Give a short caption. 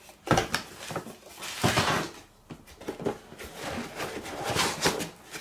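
Plastic bag crinkling as a portable power station is slid out of it.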